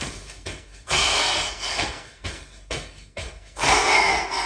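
A man breathing hard from exertion during a cardio exercise: two long, heavy breaths about three seconds apart, with quieter breathing between.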